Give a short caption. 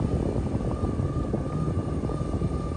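Jet ski engine running steadily: a loud low rumble with a high whine held at one pitch.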